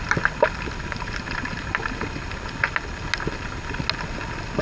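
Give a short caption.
Underwater sound picked up through a GoPro's waterproof housing.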